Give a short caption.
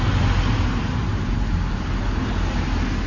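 Mitsubishi Colt Diesel Canter truck's diesel engine idling steadily.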